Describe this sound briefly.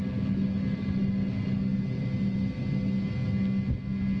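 Jet airliner engines at takeoff power, heard from inside the passenger cabin during takeoff and the first climb: a loud, steady roar with a steady low hum running through it.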